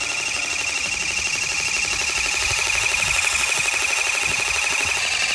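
Electric water gun firing continuously, its pump motor giving a steady high buzz with a rapid, even pulse.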